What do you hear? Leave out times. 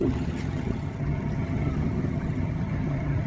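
Vehicle engine idling steadily, heard from inside the cab.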